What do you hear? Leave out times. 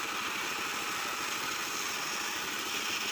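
Bandsaw running and cutting through thick acacia wood, a steady motor hum with the blade rasping in the timber.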